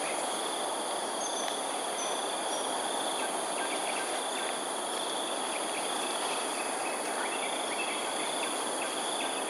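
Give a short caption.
Steady chorus of insects, their shrill drones running unbroken, with a few faint, short bird chirps now and then.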